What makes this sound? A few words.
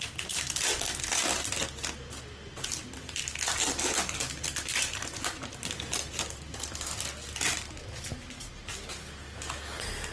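card pack wrapper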